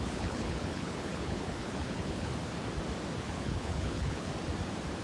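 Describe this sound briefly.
Tall waterfall pouring down a rock face: a steady, even rushing noise.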